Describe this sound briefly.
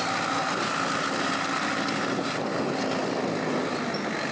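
ASV PT100 compact track loader's diesel engine running as the machine drives about, its pitch rising and falling with engine speed, with scattered clicks and knocks from the tracks and undercarriage.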